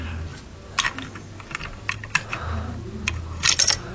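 Plastic Lego bricks of a homemade candy machine clicking and clacking as it is handled: scattered sharp taps from about a second in, then a quick cluster of louder clicks near the end.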